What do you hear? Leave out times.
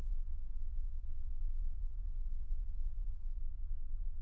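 International IC FE300 school bus's MaxxForce DT inline-six diesel idling with a steady low rumble, heard from a rear seat inside the bus.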